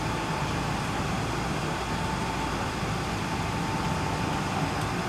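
Boeing 777-300 airliner's jet engines running at taxi power, heard from a cabin seat over the wing: a steady rumble with a thin, steady whine above it.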